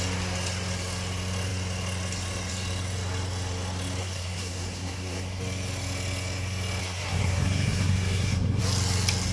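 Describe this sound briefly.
Battery-powered caulking gun's motor running steadily as it pushes out a bead of windshield urethane adhesive.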